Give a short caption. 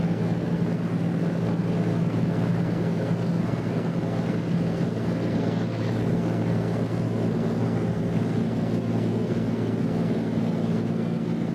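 Single-engine floatplane's piston engine and propeller heard from inside the cabin.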